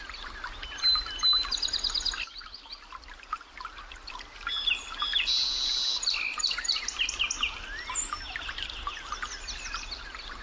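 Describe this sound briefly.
Birdsong ambience: several birds chirping and calling in quick high notes.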